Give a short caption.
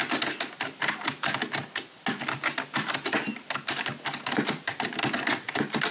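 Typing on a Matias Quiet Pro mechanical keyboard with non-click, Alps-like switches: a fast, continuous run of key presses.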